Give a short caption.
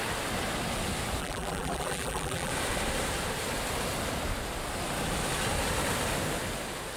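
Sea surf washing onto a sandy beach, with wind.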